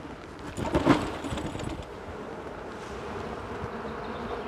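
Honeybee swarm buzzing steadily on a hive-entrance ramp after being shaken out, with a louder knock and rustle about a second in.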